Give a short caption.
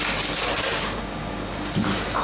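A spoon scraping and clicking against plastic tubs of frozen ice cream and a glass serving bowl, in several short bursts.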